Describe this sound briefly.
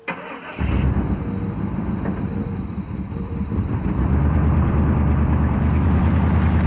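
Pickup truck door shutting with a knock.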